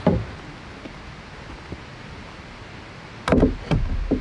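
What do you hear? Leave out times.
Hollow wooden knocks.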